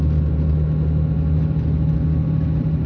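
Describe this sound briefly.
Scania DC13 inline six-cylinder diesel of a coach running under way, heard from inside the passenger cabin: the engine note climbs slowly.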